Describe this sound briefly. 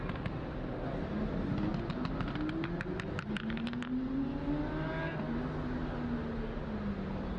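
A car engine revving.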